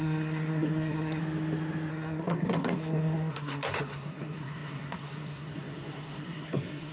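Harbor Freight plastic welder running with a steady low hum while a plastic rod is melted into a crack in a plastic sled; the hum drops about three and a half seconds in. A few sharp clacks of handling about two and a half to three seconds in, another about four seconds in and one near the end.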